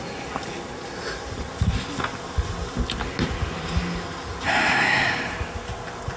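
Pages of a book being leafed through: scattered soft taps and clicks, one sharp tick about three seconds in, and a short rustle about a second later.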